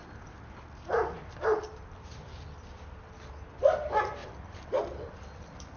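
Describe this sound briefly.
Puppy barking in play while wrestling with another puppy.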